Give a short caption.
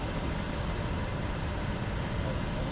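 Steady in-flight cockpit noise of a Gulfstream G650 business jet: an even hiss of air and aircraft systems with a faint high whine.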